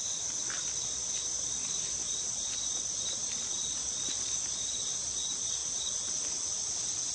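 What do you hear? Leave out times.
Steady, high-pitched chorus of insects, with a pulsing layer a little lower beneath it.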